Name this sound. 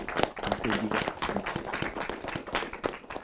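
applause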